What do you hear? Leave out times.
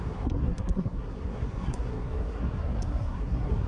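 Wind buffeting the microphone and road rumble from a bicycle being ridden.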